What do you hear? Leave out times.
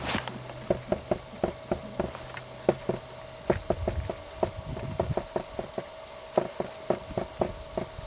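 Horse's hoofbeats on a dirt arena.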